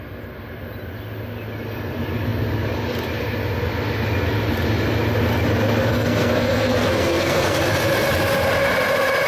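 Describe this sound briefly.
An Amtrak P32AC-DM diesel passenger locomotive and its train pass close by.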